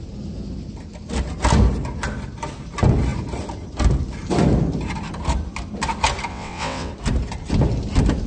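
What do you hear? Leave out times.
Irregular knocking and scraping as a net on a long pole is worked against wooden rafters to pry swiftlet nests loose, with quieter gaps between bouts of sharp knocks.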